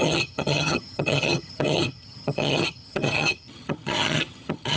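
The knife edge of a file is stroked back and forth along a new wooden hammer handle, smoothing out chatter marks left by a round rasp. It rasps in short strokes, a little under two a second, many of them starting with a sharp click.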